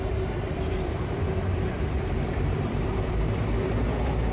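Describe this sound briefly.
City street traffic: a steady rumble of engines and tyres.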